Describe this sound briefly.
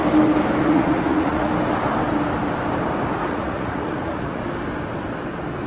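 Steady road traffic noise.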